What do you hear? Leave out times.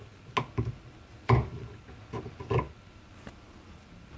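Scattered clicks and knocks of plastic spray-nozzle caps being handled and unclipped from a metal spray bar.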